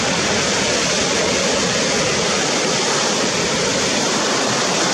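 Heavy ocean surf breaking and washing over rocks: a steady, loud rush of churning whitewater.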